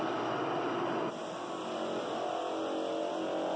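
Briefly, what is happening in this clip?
Drum floor sander running as it sands a hardwood floor, together with a Ridgid shop vacuum pulling the dust through a cyclone separator in place of the sander's own blower.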